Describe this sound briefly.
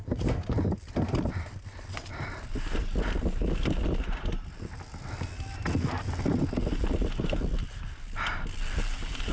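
Mountain bike rattling over a rocky dirt trail at speed: a dense stream of knocks and clatters from the bike and tyres hitting rocks and ruts, over a steady low rumble.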